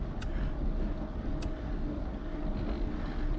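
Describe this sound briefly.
Bicycle riding along, with wind buffeting the microphone and a steady rumble of rolling noise.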